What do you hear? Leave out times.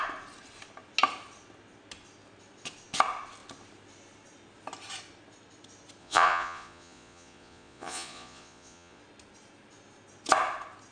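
Kitchen knife cutting through peeled raw sweet potatoes on a wooden cutting board.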